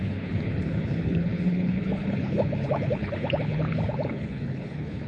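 A hand stirs water in a plastic bucket to dissolve magnesium sulfate, making sloshing sounds, with a quick run of bubbly gurgles about two and a half to three and a half seconds in. A steady low hum runs underneath.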